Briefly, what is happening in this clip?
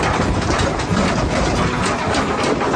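A steady low motor hum at the coal forge.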